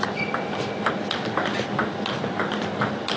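Table tennis rally: the plastic ball clicking sharply off rubber-faced bats and the table in a quick, irregular run of knocks, several a second.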